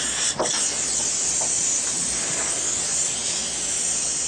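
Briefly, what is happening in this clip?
Surgical implant handpiece drilling with a Lindemann bur into the jawbone, redoing the pilot hole at a corrected angle, under a steady hiss of irrigation spray and suction.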